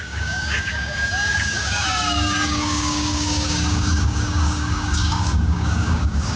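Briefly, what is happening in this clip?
Siren-like wailing tone from the slingshot ride's warning sound.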